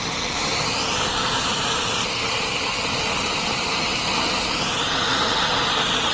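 Fajita meat sizzling on a portable propane gas grill, with fat flaring up in the flames: a steady, even hiss.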